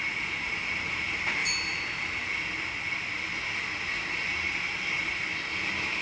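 Steady running noise inside the cab of a VIRM double-deck electric train underway, with a single short, high chime ringing out about a second in.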